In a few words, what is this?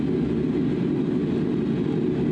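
gas burner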